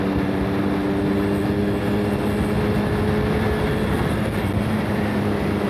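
Simson Schwalbe KR51's 50 cc single-cylinder two-stroke engine running at a steady cruising speed, its pitch holding level, under a constant rush of wind and road noise.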